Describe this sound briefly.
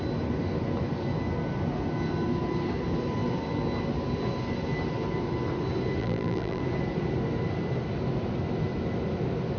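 A 1000 Hz pulsed plasma electrolytic oxidation (microarc oxidation) setup running: a steady high whine at 1 kHz, with fainter overtones above it, over a continuous low rushing noise.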